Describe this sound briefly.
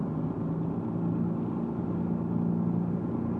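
Convair XFY-1 Pogo's turboprop engine and contra-rotating propellers running with a steady drone during a vertical descent to land.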